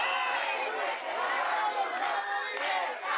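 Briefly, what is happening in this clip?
A crowd of young people shouting and cheering.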